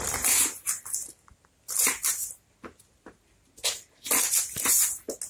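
A cat batting a small crumpled ball about, with its paws scuffing the floor and the plastic litter-tray grate: short bursts of crinkling and scratching, several over a few seconds, with small taps in between.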